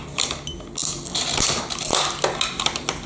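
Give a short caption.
Irregular clicks, knocks and rattles of hard plastic toy parts being handled and set down on a table, with several sharp clicks.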